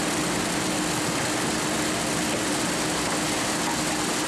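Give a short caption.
A concrete mixer's engine running steadily while wet concrete pours down its metal chute, a continuous hum over a rushing, gritty noise.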